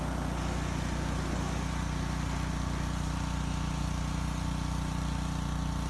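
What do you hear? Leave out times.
Pressure washer running steadily, its motor and pump drone mixed with the hiss of the high-pressure water jet spraying.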